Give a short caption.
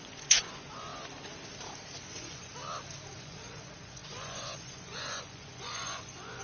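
A group of meerkats calling, many short calls overlapping one another.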